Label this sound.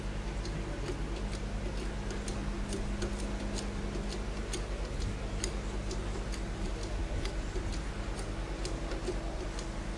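hand pump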